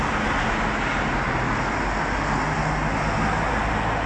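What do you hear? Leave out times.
Distant crowd noise from a large gathering at the water's edge, a steady hubbub.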